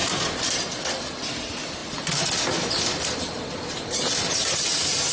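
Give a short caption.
Servo-driven 2D wire bending and butt welding machine running: repeated sharp metallic clicks and clanks from the bending head working the wire, with bursts of hiss and a faint steady hum.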